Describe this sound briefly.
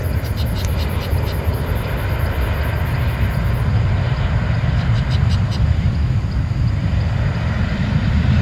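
Boeing 737-800's CFM56 jet engines landing: a steady distant rumble on approach.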